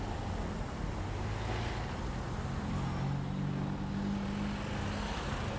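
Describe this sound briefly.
Riding noise from a Honda Genio scooter: its small single-cylinder engine running under steady wind on the handlebar-mounted camera, with street traffic around.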